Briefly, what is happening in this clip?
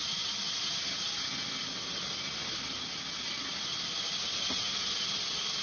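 Sawmill machinery running: a steady, high-pitched hiss with a few faint scattered clicks.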